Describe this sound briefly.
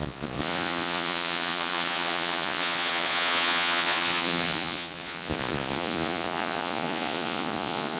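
AV-8B Harrier's Rolls-Royce Pegasus turbofan at high thrust during takeoff and hover: a loud, continuous rushing jet noise.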